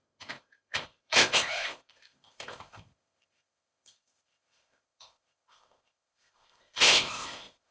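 A cordless impact driver with a hex bit running in two short loud bursts, about one and a half seconds in and again near the end, loosening the plugs of a BMW rear differential casing. Light clicks and knocks from the tool and the casing being handled come between the bursts.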